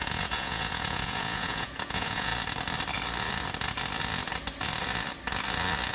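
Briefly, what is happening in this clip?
MIG welding arc crackling and hissing steadily through one long weld bead on a steel bracket.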